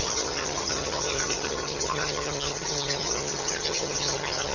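Water bubbling and trickling in aquarium tanks, a busy patter of small drips and splashes, with a faint steady hum underneath.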